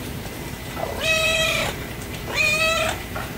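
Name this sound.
cat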